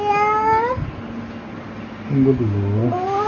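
A cat meowing twice: a long drawn-out call, then after a pause a lower call that rises in pitch.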